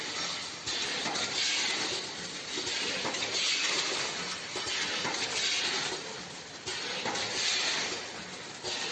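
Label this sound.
packing machine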